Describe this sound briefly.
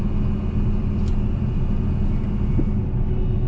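John Deere 9500 combine running while harvesting soybeans, heard from inside the cab: a steady low drone of engine and threshing machinery.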